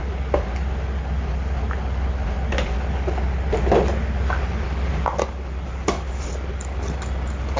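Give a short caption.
Portable blender running on a mix of frozen banana and milk, its motor straining while the blade knocks against frozen banana chunks, with scattered clicks and knocks over a steady low hum. The frozen fruit is jamming the blade, which the owner blames on too little milk.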